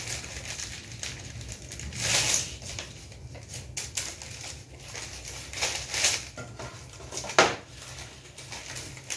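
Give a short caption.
Facial tissues rustling and crinkling in irregular bursts as hands pull them from a tissue box, crumple and fold them.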